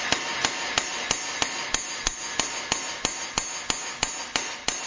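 Steel hammer peening a fresh TIG weld bead on an aluminium cylinder head: sharp metallic strikes at an even pace of about three a second, each ringing briefly. The hammering consolidates the welded aluminium to make it harder.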